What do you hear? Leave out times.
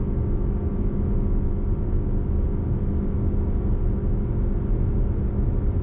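Lexus RX 350h's four-cylinder hybrid engine running hard under full-throttle acceleration, heard inside the cabin.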